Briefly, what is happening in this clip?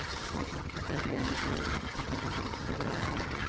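Mountain bike clattering over a rough, rocky trail on a descent, with a dense run of sharp knocks and rattles from the wheels, frame and chain as the tyres hit stones.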